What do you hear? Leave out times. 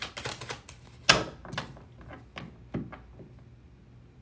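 A tarot deck being shuffled by hand: irregular bursts of cards flicking and snapping against each other, with sharp taps in between.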